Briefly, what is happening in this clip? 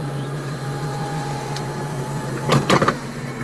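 Power convertible top of a 2006 Ford Mustang GT being raised: a steady motor whine.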